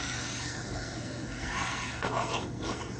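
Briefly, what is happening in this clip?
Axial SCX24 Deadbolt 1/24-scale RC crawler's small electric motor and gear drive, whining faintly as the truck drives and climbing and dipping in pitch with the throttle.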